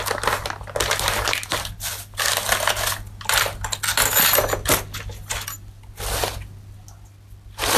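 Irregular crinkling and rustling of wrapping being handled, in short bursts, with a brief lull about two-thirds through before a last burst near the end.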